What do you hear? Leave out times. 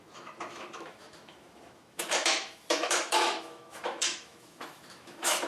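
A hand tool working the fasteners of a snowblower's plastic cover.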